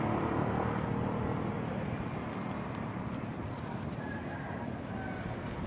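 Outdoor background noise of a passing motor vehicle, fading away over the first few seconds, with two faint short high chirps about four and five seconds in.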